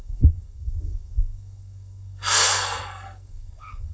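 A man breathing out heavily into a close microphone, one long airy exhale about two and a half seconds in, after a couple of soft low thumps.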